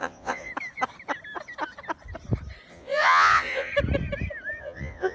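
A person laughing and giggling in quick short bursts, then a loud shriek about two and a half seconds in, followed by high wavering squeals of laughter.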